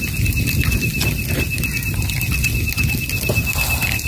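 Night outdoor ambience: a steady high-pitched insect trill over a constant low rushing background, with faint scattered clicks and crackles.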